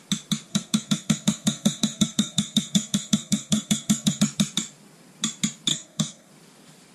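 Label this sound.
metal tapping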